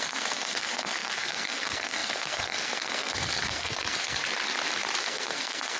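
Heavy rain falling steadily: a continuous hiss dotted with many small ticks of drops striking close by.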